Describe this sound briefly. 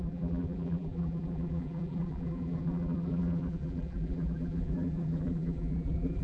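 Airbus A319 jet engines spooling up to takeoff power, heard from inside the cabin over the wing.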